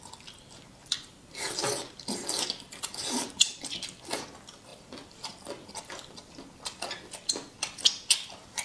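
Close-up eating sounds: noodles being slurped and chewed, with many short, wet mouth clicks and smacks from chewing boneless chicken feet.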